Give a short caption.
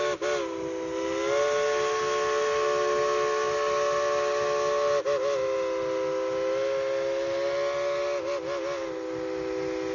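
Narrow-gauge steam locomotive passing.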